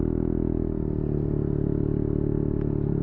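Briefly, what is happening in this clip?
Motorcycle engine running steadily at riding speed.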